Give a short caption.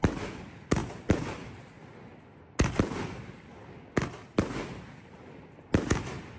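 Aerial fireworks bursting one after another.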